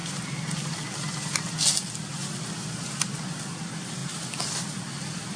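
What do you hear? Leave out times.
Steady low outdoor rumble with a few scattered sharp crackles and clicks.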